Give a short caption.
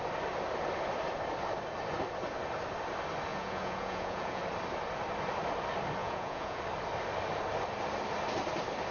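Passenger express coach running at speed, heard at its open doorway.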